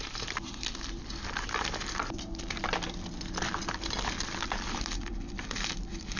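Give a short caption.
Hands crushing and crumbling blocks of dyed gym chalk: dry crunches and crackles, one after another.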